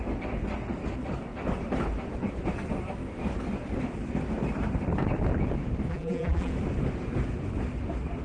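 1920 electric trolley car running along its track, heard from inside the car: a steady rumble and rattle with scattered clicks from the wheels on the rails.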